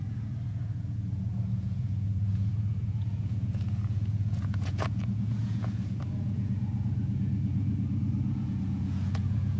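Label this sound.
car engine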